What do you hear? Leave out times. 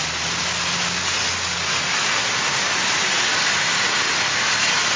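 Busy city road traffic: a steady wash of passing cars and engines.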